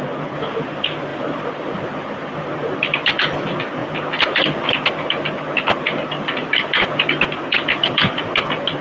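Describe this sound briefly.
Computer keyboard typing.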